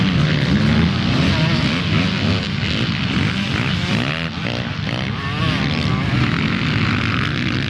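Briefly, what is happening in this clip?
A pack of motocross bikes racing past, many engines revving up and down over one another in a constant snarl.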